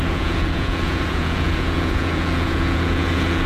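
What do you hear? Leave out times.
JCB Fastrac tractor's diesel engine running steadily under load while pulling a five-furrow plough through the soil.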